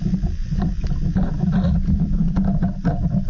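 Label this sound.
water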